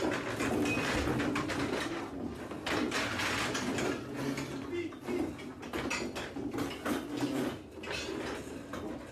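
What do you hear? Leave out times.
Many plastic school chairs and desks being dragged and shifted at once, a continuous scraping on the floor broken by frequent knocks and bangs.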